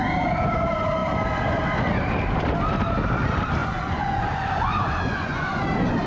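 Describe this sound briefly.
Expedition Everest roller coaster ridden and recorded from the seat: heavy wind rumble on the microphone, with riders' screams gliding up and down in pitch over it.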